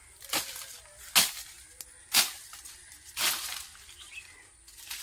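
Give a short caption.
Curved billhook slashing through weeds and brush.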